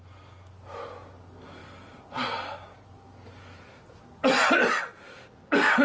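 A man breathing heavily, then coughing hard twice, once about four and a half seconds in and again near the end.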